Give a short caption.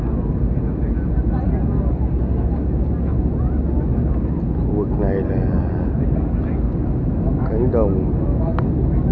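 Steady, deep roar of a jet airliner's engines and airflow heard inside the passenger cabin during descent, with faint voices now and then.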